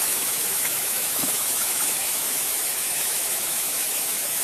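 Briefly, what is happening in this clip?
Shallow rocky forest stream rushing steadily over stones.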